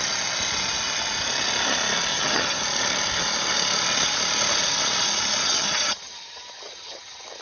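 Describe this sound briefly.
Handheld electric core drill spinning a water-fed diamond core bit into a concrete curb: a steady, high whine of many tones.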